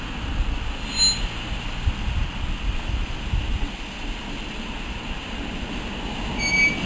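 BR Standard Class 9F steam locomotive 92203 and its tender rolling slowly along the track with a low rumble. Short high-pitched wheel squeals come about a second in and again near the end.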